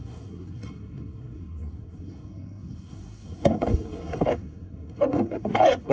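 Luge cart's wheels rolling down the paved track, a steady low rumble with wind noise. About three and a half seconds in and again near the end, a voice calls out loudly over it.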